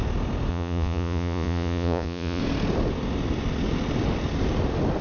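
Supermoto motorcycle engine running steadily at road speed, heard from the rider's position with wind rushing over the microphone. The engine note shifts briefly a couple of times.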